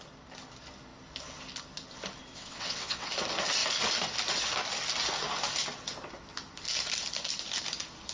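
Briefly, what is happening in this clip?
Paper and foil packaging being handled.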